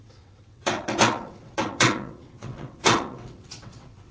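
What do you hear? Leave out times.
Sheet-metal cabinet panels of a Maytag top-load washer being handled and fitted.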